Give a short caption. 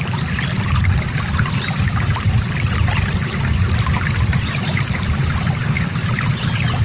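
Small stream running: a steady wash of flowing water.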